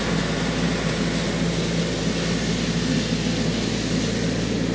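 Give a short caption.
Doosan P185 diesel tow-behind air compressor running steadily, driving compressed air into a sprinkler zone to clear the water from the lines for winter.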